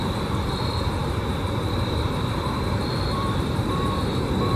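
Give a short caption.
Grasshoppers stridulating: a steady, rhythmic high chirping that repeats evenly, over a constant low rumble.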